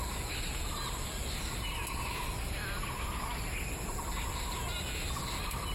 金龍湖, Xizhi Dist., 新北市 - Bird calls
Bird calls, Morning at the lakes
Binaural recordings, Sony PCM D50
New Taipei City, Xizhi District, 金龍湖環湖步道, 16 July 2011, ~06:00